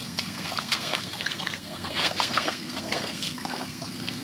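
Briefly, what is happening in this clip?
Irregular splashing and sloshing of shallow muddy water as hands grope inside a bamboo plunge basket pressed into a flooded paddy.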